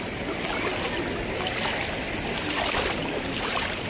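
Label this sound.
footsteps in water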